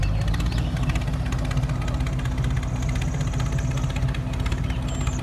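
Tractor engine running steadily with a rapid, even chugging beat.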